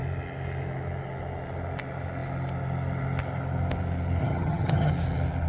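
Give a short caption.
Passing lake freighter's engines droning.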